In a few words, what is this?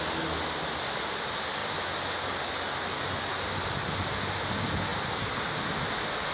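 fountain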